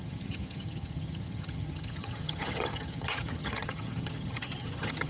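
Low steady outdoor rumble with a few short sharp clicks and crackles near the middle, the loudest about three seconds in.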